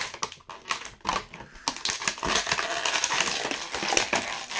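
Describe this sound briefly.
Clear plastic blister packaging crackling and crinkling as a figure is worked out of it by hand.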